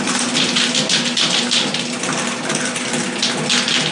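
Sectional garage door rolling up, a dense clattering rattle of its rollers and panels in the steel tracks over a steady low hum.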